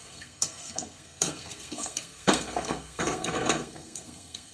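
A metal spatula and a wire-mesh skimmer clanking and scraping against an aluminium kadai while scooping fritters out of hot oil, over a low sizzle of frying. A sharp clank at the start and a few clinks are followed, about two seconds in, by a longer stretch of scraping and rattling.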